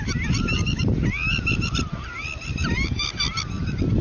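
Birds calling over and over: short calls that rise and fall, mixed with fast, high, repeated chirps, over a low background rumble. The sound cuts out for a moment near the end.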